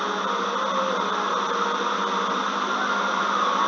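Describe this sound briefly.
Steady whirring hiss of background noise, even throughout, with no speech.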